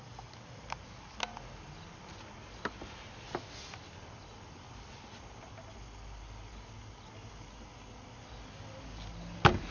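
Handling noises inside a car: a few light clicks over a low rumble, then a cluster of louder knocks about nine and a half seconds in as a hand pushes on the upholstered front seat back, followed by a faint brief whine.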